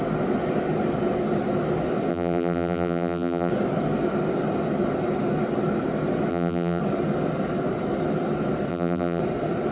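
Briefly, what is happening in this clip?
Glass electric kettle heating water toward the boil: a steady hiss of forming bubbles.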